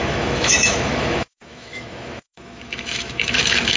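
Metal measuring scoop clinking and scraping in a foil bag of granular powder supplement, then tipping it onto kibble in a plastic bowl. Faint, with a few sharp clinks, in short pieces that cut off abruptly.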